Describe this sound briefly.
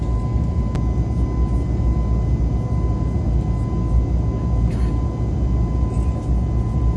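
Airliner cabin noise in flight: a steady, even roar with a thin steady whine running through it.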